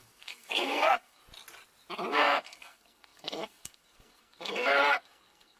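An Alpine/Nubian cross doe bleating while giving birth: four separate pitched bleats, about a second and a half apart, the third one shorter than the others.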